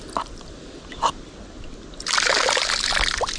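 Water tipped out of a small plastic container, trickling and splashing onto shallow creek water in a pour of about a second and a half that starts about halfway through, after a few light clicks.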